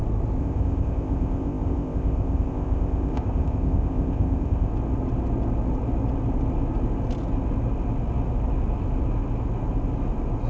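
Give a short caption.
Steady road and engine noise of a Mercedes-Benz car cruising at about 65 km/h, heard from inside the cabin.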